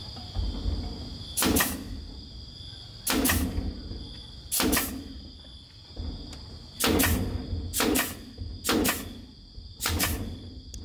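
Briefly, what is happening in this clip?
Hammer striking wood overhead.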